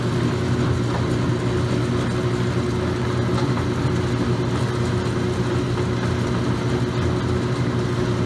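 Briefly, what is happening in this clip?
Ore-processing machinery running: a steady mechanical hum under a constant noisy wash of water and grit, with scattered small clicks, as the shaker table works wet ground ore.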